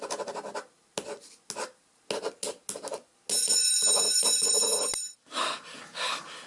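A pen scratching on paper in short, irregular strokes. About three and a half seconds in, an electric school bell rings with a fast rattling tone for about a second and a half and cuts off with a click. Panting breaths follow.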